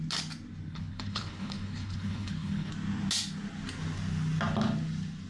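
Plastic clicks and snaps as the red plastic housing of a Whirlpool washing-machine door lock switch is pried up off its base by hand. There are three sharp snaps, the loudest about halfway through, among lighter ticks.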